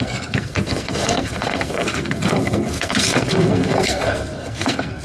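Cable and wire being handled and pulled against wooden house siding: irregular clicks, taps and short scraping rustles.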